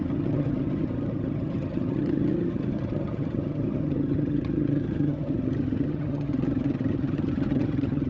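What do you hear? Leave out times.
Dirt bike engine running under load.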